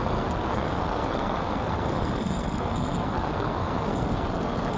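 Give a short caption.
Steady rush of wind over a motorcycle-mounted camera's microphone, with the motorcycle's engine and road noise beneath.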